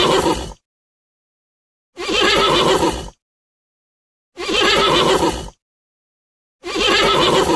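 A horse neighing four times, each call about a second long, with dead silence between them.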